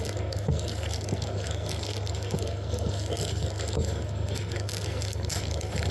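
Plastic wrapping crinkling and rustling as a ring light's tripod stand is unwrapped and handled, with scattered light knocks and two sharper ones, about half a second in and past the middle, over a steady low hum.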